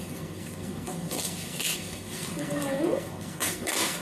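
Gift wrapping paper rustling and tearing in short bursts as a wrapped box is opened, with two loud rips near the end. A brief rising vocal sound comes just before them.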